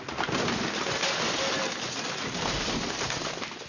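A loud, sustained clatter and crashing, with many sharp knocks, as things are knocked over and smashed.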